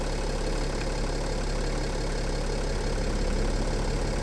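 Mercedes-Benz W211 320 CDI's V6 diesel idling steadily, with the Airmatic air-suspension compressor kicking on about three seconds in, adding a deeper hum under the idle as it raises the car.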